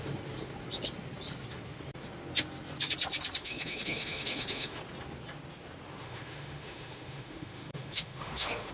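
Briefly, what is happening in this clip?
Female sunbird (sogon) in breeding condition calling.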